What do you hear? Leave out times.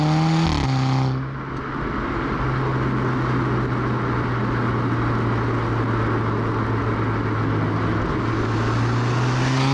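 Exhaust of a Mk6 VW Golf R's turbocharged four-cylinder running an APR Stage 2+ tune, heard right at the tailpipes while driving.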